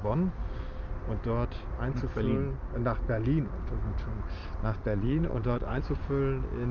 Weetfeld, Hamm, Germany - Weetfeld earth in Berlin...
We are visiting here an environmental memorial so to say. The drone of the motorway hangs in the air. On invitation of the Weetfeld Citizens Organisation in 2000, Dieter Wiefelspitz, a Member of Parliament had taken a sample of Weetfeld earth here and took it with him to Berlin. An art project in the Parliament there gathers earth and local stories from all over the country. “This way, we could saved at least one small part of Weetfeld earth …”, Rudi and Stefan say ironically.
An einem Mahnmahl des Landschaftsschutzes…
“Citizen Association Against the Destruction of the Weetfeld Environment”
(Bürgergemeinschaft gegen die Zerstörung der Weetfelder Landschaft)